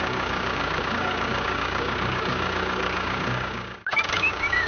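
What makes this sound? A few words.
steam train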